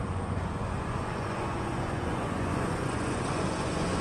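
Road traffic running by: a steady engine hum and road noise.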